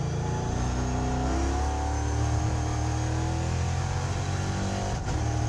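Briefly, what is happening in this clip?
Onboard sound of a Euro NASCAR Ford Mustang V8 race car at speed on a qualifying lap. The engine note climbs through the gears and falls on the lifts and downshifts.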